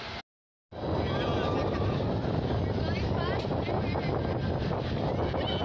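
Wind rushing over the phone's microphone, a loud steady rumble that cuts out completely for half a second near the start.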